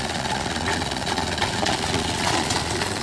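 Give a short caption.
Mahindra 475 DI tractor's diesel engine running steadily at low revs.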